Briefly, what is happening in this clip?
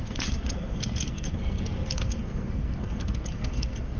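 Scattered light clicks and small rattles as a stripped copper wire end is pushed into the lower screw terminal of a modular electrical switch, over a steady low background rumble.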